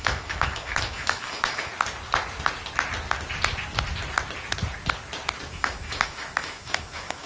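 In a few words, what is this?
clapping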